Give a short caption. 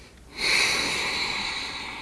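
A woman's breathing as she catches her breath after exertion: a faint breath.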